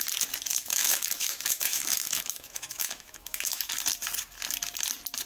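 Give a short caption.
Foil wrapper of a Panini Donruss Optic trading card pack being torn open and handled, a dense crinkling and crackling that keeps going with a few brief lulls.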